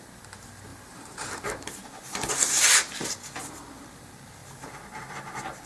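Craft knife blade scraping through white cardstock on a cutting mat: one short, scratchy stroke about two and a half seconds in, with a few faint paper rustles around it.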